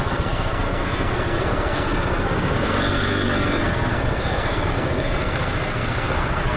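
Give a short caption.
BMW G 310 R motorcycle's single-cylinder engine idling with a steady low, even beat, amid street traffic.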